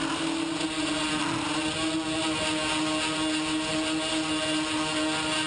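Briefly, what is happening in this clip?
TBS Discovery quadcopter's brushless motors and propellers buzzing steadily in forward flight, heard from the onboard camera, with a steady hiss underneath.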